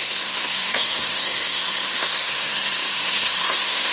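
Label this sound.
frying meat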